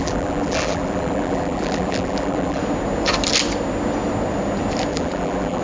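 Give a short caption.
Crisp, dry baked meringue cookies being set by hand into a cloth-lined wire basket: a few light, scattered clicks and rustles as the hollow shells touch one another and the basket, over quiet room tone.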